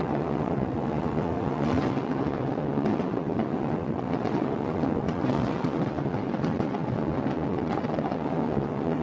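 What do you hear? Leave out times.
Fireworks display: aerial shells bursting in a dense, continuous barrage with many short sharp pops.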